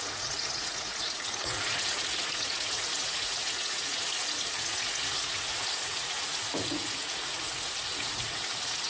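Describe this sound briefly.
Raw chicken pieces sizzling in hot oil and fried masala in a cooking pot.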